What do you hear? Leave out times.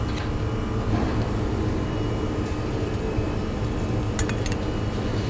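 Metal kitchen utensils clinking and knocking.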